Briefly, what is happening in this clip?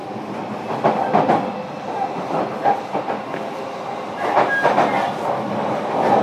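Running sound inside a JR Kyushu 305 series electric train car at speed: a steady rumble of wheels on rail broken by irregular clicks and knocks over rail joints.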